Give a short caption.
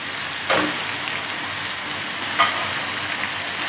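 Small boneless chicken pieces sizzling in hot oil in a nonstick wok, just added to the pan. A wooden spatula now and then scrapes and taps against the pan as the pieces are turned.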